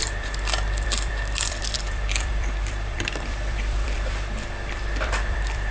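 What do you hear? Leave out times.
Close-miked mukbang chewing of cooked prawns.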